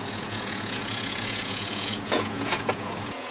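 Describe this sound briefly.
Casting sand sifted through a plastic colander into a wooden mold box.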